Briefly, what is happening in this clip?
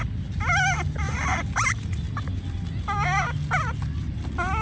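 Baby monkey giving repeated high-pitched squeals and cries while being bathed, with water splashing and trickling in a plastic basin.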